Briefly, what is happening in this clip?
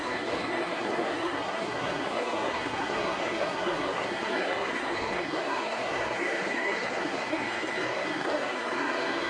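Liectroux Q5 robot vacuum cleaner running: a steady whir from its suction fan with a thin, steady high whine over it.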